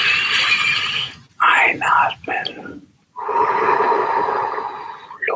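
A man breathing audibly into the microphone as part of a guided breathing exercise: a long breath in, a few short breathy sounds, then a long, slow breath out.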